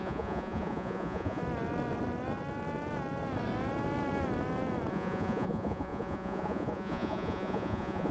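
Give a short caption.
Parrot Disco fixed-wing drone's electric motor and propeller whining in flight, the pitch rising and falling as the throttle changes, with wind rushing over the onboard microphone.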